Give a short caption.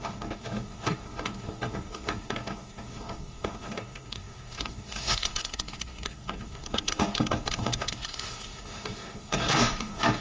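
Irregular metallic clicks, scrapes and rattles of a hex reset key being worked in the lock of a Fire-Lite BG-10 manual pull station.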